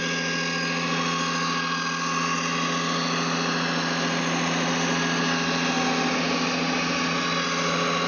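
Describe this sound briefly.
Radio-controlled scale model eight-wheel dump truck driving slowly, giving a steady engine-like drone made of several held tones.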